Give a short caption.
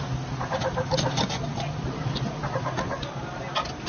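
Deep-frying in an aluminium pot of hot oil.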